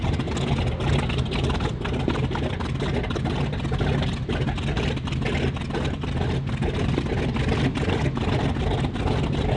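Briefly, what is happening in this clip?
Radial engines of a North American B-25 Mitchell bomber running on the ground while its engines are being started.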